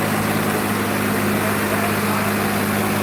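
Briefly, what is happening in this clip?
Diesel engines of two tractors, a Sonalika and a Farmtrac, running steadily at low revs with an even hum and no change in pitch.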